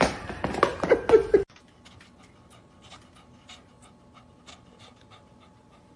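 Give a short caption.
A dog panting while its rain boots clomp and scuff on a hardwood floor.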